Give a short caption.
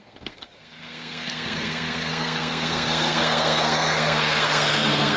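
A few sharp handling clicks and knocks.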